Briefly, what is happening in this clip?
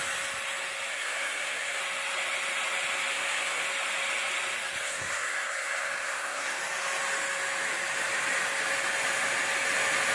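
A router serving as the spindle of a home-built CNC machine, running steadily at speed with a constant whine while it mills foam.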